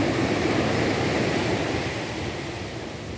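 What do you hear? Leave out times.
Small waves breaking and washing up a sandy beach.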